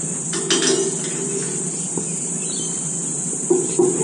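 Steady high-pitched insect chorus, with a few sharp metallic clicks and knocks from a spanner working on a jet engine's spark plug: one about a second in and two close together near the end.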